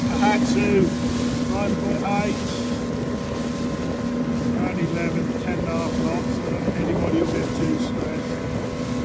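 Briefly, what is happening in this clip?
Small outboard motor pushing an inflatable boat along at a steady note.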